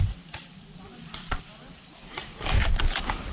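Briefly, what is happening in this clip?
Airsoft player's movement noise with faint muffled voices.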